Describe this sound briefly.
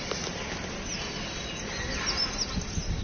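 Outdoor ambience.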